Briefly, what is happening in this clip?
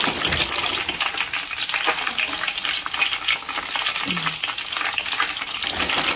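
French fries deep-frying in hot oil in a wire mesh basket: a steady, dense sizzle and crackle of bubbling oil.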